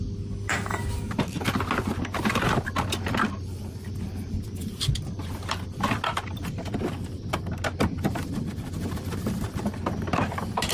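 Irregular clicks, taps and light rattles of hands handling the plastic wire connectors and casing of a split air-conditioner indoor unit, with the sharpest knocks about half a second in and shortly before the end.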